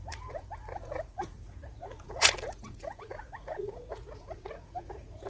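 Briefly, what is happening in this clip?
Natal spurfowl pecking at seed and maize kernels on a feeder stump and plastic container: irregular small taps and clicks, with about five sharper, louder knocks spread through.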